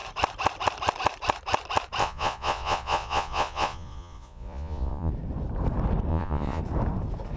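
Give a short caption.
Airsoft electric rifle firing full-auto in five bursts of rapid, evenly spaced shots.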